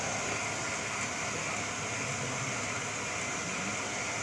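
A portable plastic pelletizing machine running with a steady, even whirring noise as plastic is fed into it.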